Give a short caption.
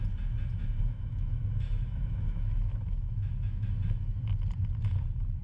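Audi Coupe GT driving, heard from inside the cabin: a steady low engine and road rumble, with a few light clicks and rattles now and then.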